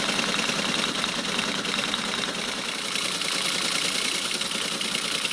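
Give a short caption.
Teletype ASR 33 typing and printing at 110 baud.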